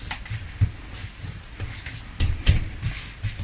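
Hands kneading and squeezing a ball of shortcrust tart dough against a countertop: faint, irregular soft thuds with light rubbing.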